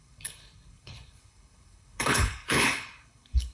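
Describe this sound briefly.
Scattered clicks, taps and knocks of an aluminium MacBook Air being turned over and set down and of small screwdrivers being picked up and put down around it, with quiet stretches between.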